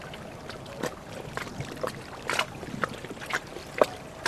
Wavelets at the edge of the lake, we can hear dogs away, Zoom H6